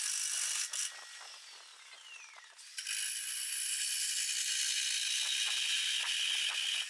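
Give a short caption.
Turning tool cutting a spinning cedar log blank on a wood lathe, roughing it round: a loud, steady hiss of the cut.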